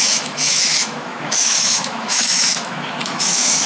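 Lego Mindstorms robotic claw's motor and plastic gears whirring in short bursts, about five of them, as the fingers are driven open and closed.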